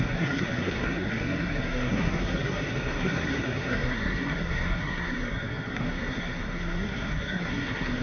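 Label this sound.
outboard motor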